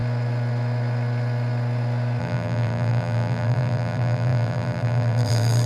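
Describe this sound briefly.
Bench grinder motor running with a steady low hum, turning buffing wheels.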